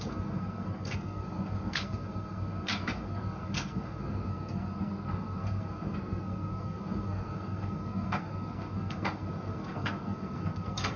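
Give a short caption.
Electrolux front-loading washing machine running a cotton wash cycle, its drum tumbling the laundry.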